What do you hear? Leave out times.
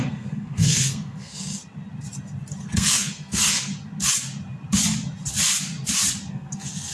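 A hand brushing and sweeping across a sheet of drawing paper in a series of short swishes.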